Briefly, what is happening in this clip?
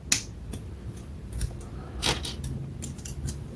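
Lego bricks being handled and pressed together: several short plastic clicks spread over near silence.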